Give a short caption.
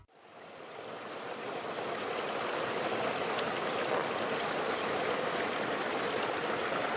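Small creek running open between snow and ice.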